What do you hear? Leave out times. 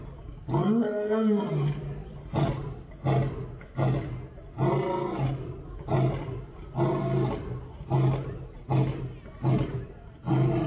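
Male lion roaring.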